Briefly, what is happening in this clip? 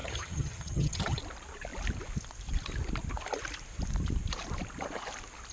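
Double-bladed kayak paddle stroking through flat river water, each blade dipping and splashing.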